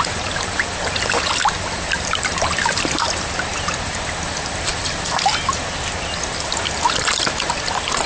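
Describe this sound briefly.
Shallow muddy water splashing and sloshing in short, scattered bursts as hands and bare feet work through it to catch fish.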